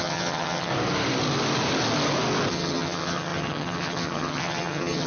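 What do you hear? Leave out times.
Several winged sprint cars' V8 racing engines running hard on a paved oval. Their engine notes fall in pitch again and again as the cars sweep past and through the turns.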